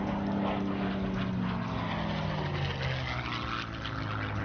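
Supermarine Spitfire Mk IX's Rolls-Royce Merlin V12 engine and propeller in a low display pass. The engine drone drops in pitch from about two seconds in as the plane passes and pulls away.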